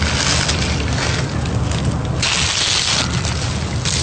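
Crunching of a crisp fried chicken drumstick coating being bitten and chewed, in several crackly bursts, the loudest lasting under a second about two and a half seconds in.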